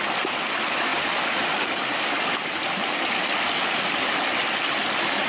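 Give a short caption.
A shallow, rocky mountain stream rushing and rippling over stones in a steady wash of water noise, its level changing abruptly a few times.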